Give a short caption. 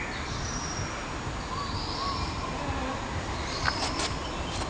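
Outdoor background ambience.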